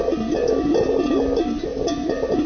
Having a 1 1/2" hard plastic Bocce ball (a wonderful Italian yard game) nearby, I thought I'd try tossing it into the bowl, held in the air horizontally by 3 wires, recording it's rolling around. This worked quite well.
When I come up with a better securing for the bowl in the air, I'll try it again with a greater throwing force as well hopefully with some marbles.